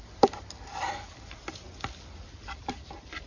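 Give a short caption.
Scattered light knocks and clicks of things being handled.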